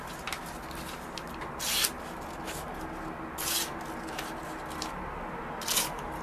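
A freshly resharpened knife blade slicing through a sheet of paper in an edge-sharpness test: three short hissing swishes about two seconds apart.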